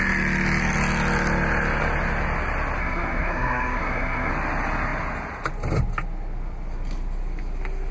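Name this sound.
power liftgate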